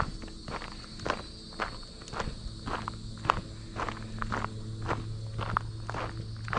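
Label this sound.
footsteps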